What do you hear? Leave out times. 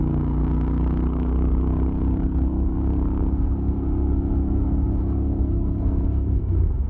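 Royal Enfield Continental GT 650's 648 cc parallel-twin engine and exhaust under way, the note breaking and resetting at several gear changes.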